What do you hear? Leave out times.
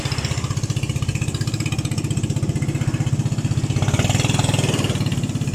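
A boat engine idling steadily, a low, evenly pulsing hum.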